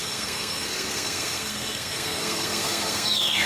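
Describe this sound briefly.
Outdoor ambience with a steady high whine holding two pitches.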